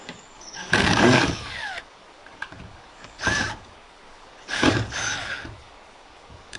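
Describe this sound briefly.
A power tool run in short trigger bursts.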